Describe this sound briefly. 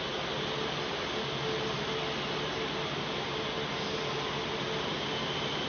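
Steady mechanical hum with a low drone.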